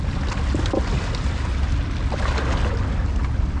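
Steady wind rumble on the microphone over small waves lapping against shoreline rocks.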